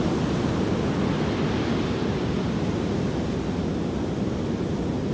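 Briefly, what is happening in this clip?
Ocean surf breaking on a sand beach, a continuous rushing wash of waves that swells and eases slightly, with wind rumbling on the microphone.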